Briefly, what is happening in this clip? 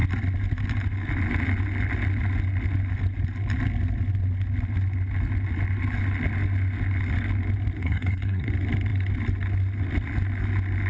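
Steady low rumble of wind buffeting and trail vibration on a bike-mounted GoPro as a cyclocross bike rides a dirt singletrail.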